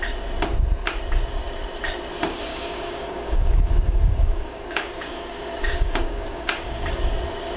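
Pulses of a 100-joule iWeld jewelry laser welder firing on a yellow gold ring while blending a new prong into it: about a dozen sharp snaps at irregular intervals over a steady machine hum.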